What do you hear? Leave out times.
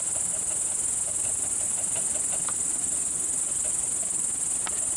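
Steady, high-pitched chirring of crickets at night, unbroken throughout.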